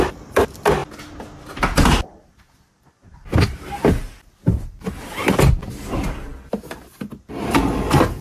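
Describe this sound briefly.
Eggs being set one by one into a clear plastic egg tray in a refrigerator door.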